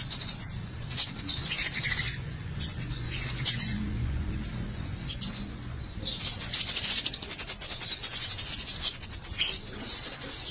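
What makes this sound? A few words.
songbird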